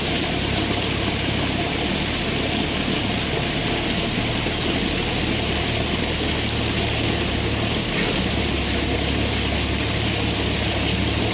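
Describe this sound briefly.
Steady rushing noise of flowing river water.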